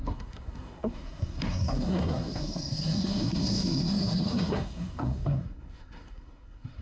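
Power-operated passenger door of a Chiltern Mk3 coach opening after its button is pressed: a motor hum with a high whine over it, clunks as it starts and as it stops after about four seconds, then a few light knocks.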